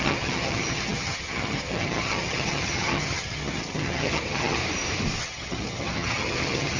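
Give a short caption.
Six-cavity PET stretch blow moulding machine running in production.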